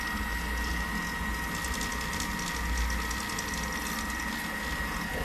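RepRap-style 3D printer running a print: its stepper motors give a steady low hum and a thin high whine, with a spell of rapid fine ticking about one and a half seconds in.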